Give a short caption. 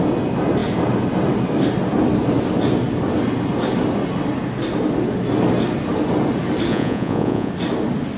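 Marker pen strokes on a whiteboard, short faint scratches now and then, over a steady low rumble of background noise.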